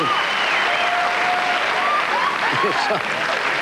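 Studio audience applauding steadily, with a few cheers and shouts heard over the clapping.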